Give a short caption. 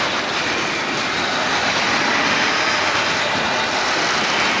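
Freight train of tank wagons rolling along narrow-gauge track: a steady, even rumble.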